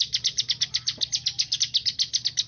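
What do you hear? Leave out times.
Plain prinia (prenjak sawah) giving its rapid 'klik' call: a fast, unbroken run of sharp clicking notes, with a short chirp breaking in now and then.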